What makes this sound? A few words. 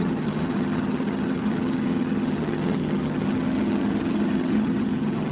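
washing machine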